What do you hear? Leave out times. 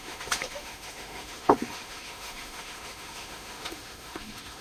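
Scattered knocks and handling sounds from a raw lamb carcass being worked on a wooden cutting board, over a steady background hiss.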